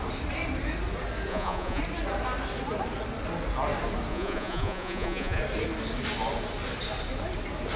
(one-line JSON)
{"title": "Aarau, Kirchplatz, Transport, Schweiz - Kirchplatz 2", "date": "2016-06-30 14:13:00", "description": "Preperations on the Kirchplatz for the Maienumzug, something rolling over the cobble stones. The bell tolls a quarter past two", "latitude": "47.39", "longitude": "8.04", "altitude": "381", "timezone": "Europe/Zurich"}